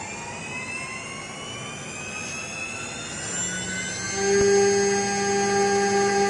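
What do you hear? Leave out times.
CNC wood router spindle motor spinning up after start, a whine that rises steadily in pitch.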